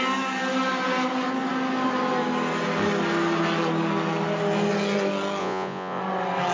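Several four-cylinder race cars running hard together on a short oval, their overlapping engine notes rising and falling as they go through the turns. The sound dips briefly about five and a half seconds in.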